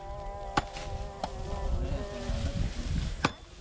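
A hand chopper striking green fodder stalks on the ground: four sharp chops, three close together in the first second and a half and one more about three and a half seconds in. A wavering buzz runs underneath.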